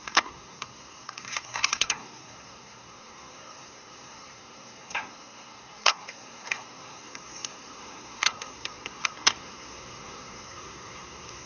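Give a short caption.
Hard plastic parts of a model airliner's display stand clicking and rattling as they are handled and snapped together: scattered sharp clicks in small clusters with quiet gaps between, over a steady hiss.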